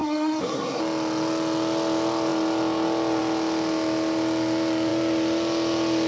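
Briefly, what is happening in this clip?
Mini modified pulling tractor's engine at full throttle under load as it pulls the sled.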